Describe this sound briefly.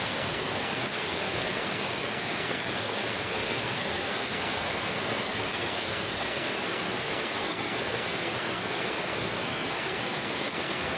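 Steady rain falling on trees and a lawn, an even hiss, with a few louder drops ticking now and then.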